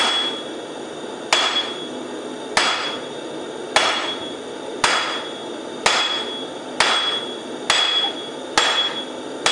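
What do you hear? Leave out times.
Sledgehammer blows struck by a striker onto a smith's handled tool on a white-hot steel block on the anvil, forging a spoon swage by hand.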